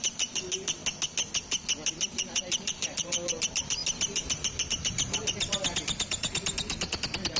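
Blue masked lovebird singing a long, unbroken rapid trill of sharp high chirps, about nine a second, whose pitch steps up about five and a half seconds in.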